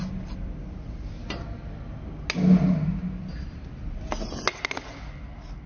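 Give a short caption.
Lidded jars being handled, set down and slid across a stainless steel turntable.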